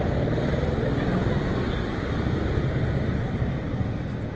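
Street traffic, mainly motorcycle and car engines running on the road, a steady rumble that eases slightly near the end.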